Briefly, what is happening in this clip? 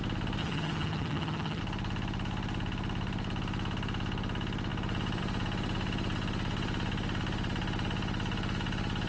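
Single-cylinder Kubota diesel engine running steadily with a knocking beat, driving an irrigation water pump.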